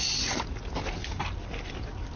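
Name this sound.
hose nozzle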